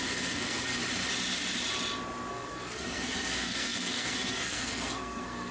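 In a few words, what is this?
sewing machine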